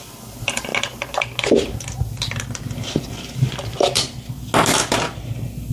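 A few faint, irregular knocks and short scrapes of a plastic pitcher and silicone spatula against a silicone-lined soap mould as thick soap batter at trace is poured, the sharpest knock about a second in.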